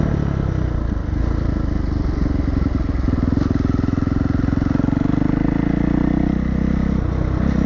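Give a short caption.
Husqvarna FE 501 single-cylinder four-stroke engine with an FMF full exhaust, heard while riding.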